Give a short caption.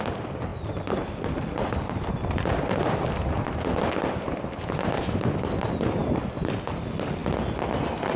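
Fireworks and firecrackers going off at many points at once: an unbroken stream of bangs and crackles.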